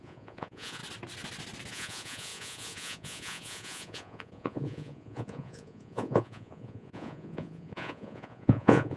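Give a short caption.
Hands brushing and rubbing across a plywood board in several stretches of repeated strokes, clearing sawdust from the routed surface.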